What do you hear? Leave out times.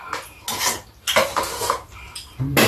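Metal spoons and steel chopsticks clinking and scraping against ceramic bowls during a meal, in irregular taps.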